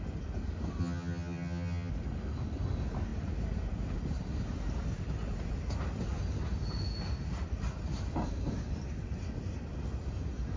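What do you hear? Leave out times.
Covered hopper cars of a freight grain train rolling past close by: a steady heavy rumble of steel wheels on rail.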